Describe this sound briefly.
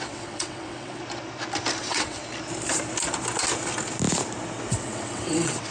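A VHS cassette is pushed into the slot of a DVD/VCR combo deck: scattered plastic clicks and clatter of the tape and the slot flap.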